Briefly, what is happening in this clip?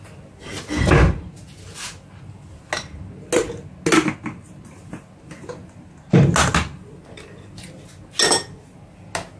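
Kitchen objects being handled and set down: a string of knocks and clatters.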